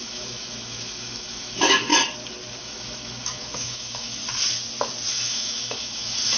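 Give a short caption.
Onion, spice and ground-tomato masala sizzling in a non-stick kadai while a wooden spatula stirs and scrapes it.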